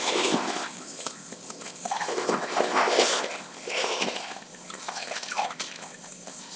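Water trickling and splashing in several uneven gushes, loudest about two and a half seconds in.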